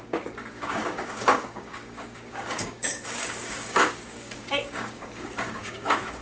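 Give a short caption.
Dishes and cutlery clinking and knocking at a kitchen counter in scattered sharp clicks.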